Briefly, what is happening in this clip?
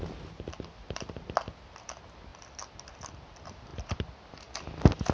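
Small Yorkshire terrier rummaging among pillows and a blanket: irregular soft rustles and clicks of fabric being pushed around.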